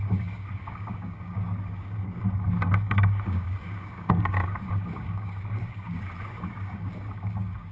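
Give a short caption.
Water rushing and splashing along the hull of a Lightning sailboat sailing upwind, with wind buffeting the microphone.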